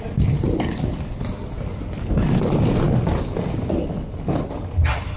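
Futsal ball kicked hard about half a second in, a sharp thud that echoes in the sports hall, followed by players' footsteps and further ball touches on the hall floor. A referee's whistle starts right at the end.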